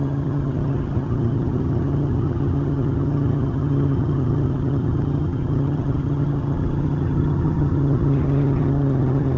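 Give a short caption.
Yamaha FZ8's inline-four engine pulling through the gears while riding in traffic.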